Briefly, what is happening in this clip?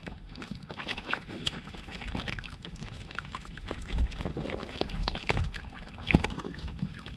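A mass of catfish flopping and writhing in shallow muddy water, making continual irregular wet splashing and slapping.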